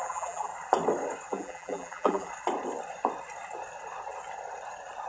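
Wooden spatula stirring thick masala gravy in a frying pan, giving about five soft knocks and scrapes against the pan between one and three and a half seconds in, over a faint steady hiss.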